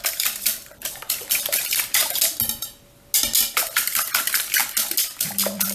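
Raw eggs being beaten with a fork in a bowl: quick clicking and scraping of the fork against the bowl, stopping briefly about two and a half seconds in. A low steady hum comes in near the end.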